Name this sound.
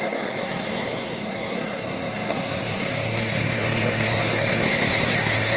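motorcycle engine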